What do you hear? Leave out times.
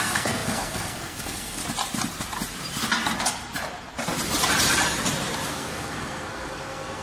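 Polymer clay (plasticine) filling and packing machine running, its mechanism clacking over and over above a steady hiss of machine noise.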